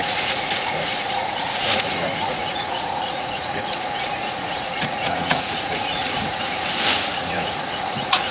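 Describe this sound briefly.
Steady chorus of insects calling, with a constant high-pitched trill and a lower steady drone underneath.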